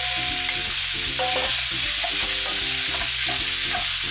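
Raw ground beef sizzling in hot oil in a pan as it is tipped in from a metal bowl and stirred with a wooden spoon, a steady frying hiss.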